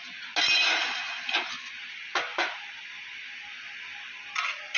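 Thin sheet-metal pieces clattering and clinking as they are handled and knocked against the steel bars beneath them. There is a loud clatter about half a second in, then a few lighter knocks, some in quick pairs.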